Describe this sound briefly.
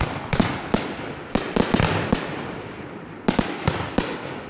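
Aerial fireworks display.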